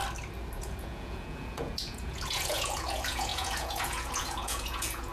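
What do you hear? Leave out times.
Bathwater sloshing and splashing as a Maine Coon cat wades and shifts about in a shallow tub, reaching up to the rim.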